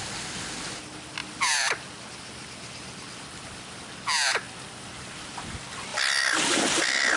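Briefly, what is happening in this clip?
Australian magpies calling.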